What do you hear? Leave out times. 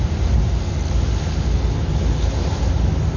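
Pressure washer running: a steady, low rumbling drone with no siren.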